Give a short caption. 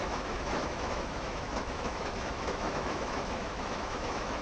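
Steady, even rushing noise with no distinct events, constant in level throughout.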